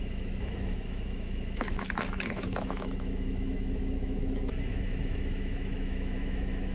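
A car tyre rolling over plastic seashell cases on paving stones, cracking and crunching them in a quick series of snaps about one and a half seconds in, over the steady hum of the car's engine.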